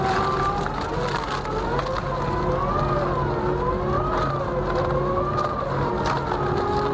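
Twin-shaft wood shredder running under load, its drive whining in a pitch that wavers up and down about once a second as the toothed rotors chew through tree stumps and wood. Scattered cracks and snaps of splitting wood ride over a steady low hum.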